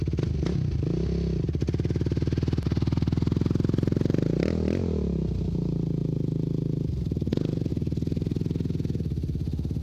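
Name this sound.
ATV engine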